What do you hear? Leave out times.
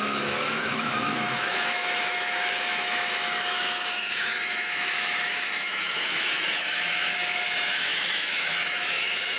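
Shark DuoClean vacuum cleaner running steadily, a dense suction rush with a constant high motor whine.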